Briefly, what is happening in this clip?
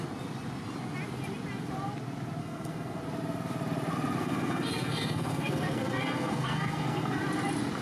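Outdoor roadside ambience: steady road-traffic noise.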